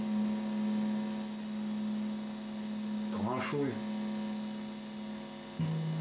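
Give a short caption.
Amplified electric bass note sustaining and slowly dying away while the instrument is checked for tuning.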